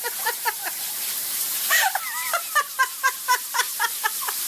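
Heavy rain falling steadily, with a person laughing in quick, high-pitched bursts from about two seconds in.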